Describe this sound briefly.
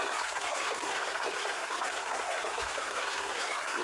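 Shallow stream running over stones beneath a shelf of ice: a steady rush and burble of water with small scattered plinks.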